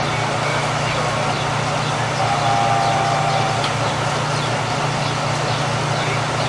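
Soviet T-34 tank's V-12 diesel engine running with a steady low drone as the tank creeps forward, with a faint clatter of its steel tracks.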